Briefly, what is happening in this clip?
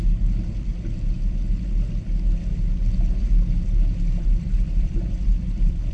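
Small sailboat under way: a steady low rumble of wind buffeting the bow-mounted action-camera microphone, with water washing along the hull.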